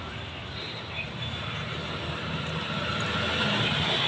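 Engine noise of a motor vehicle, a steady rumbling haze that grows gradually louder over the last few seconds.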